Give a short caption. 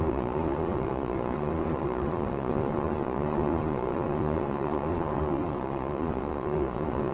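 Train running at speed, heard inside the passenger car as a steady, even running noise with a faint constant hum.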